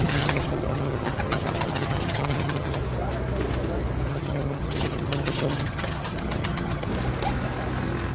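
Domestic high-flyer pigeons cooing in a wire loft, a low steady sound, with a few light clicks.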